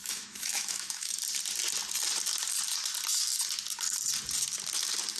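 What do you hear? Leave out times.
Foil wrapper of a Panini Contenders football card pack being torn open and crinkled.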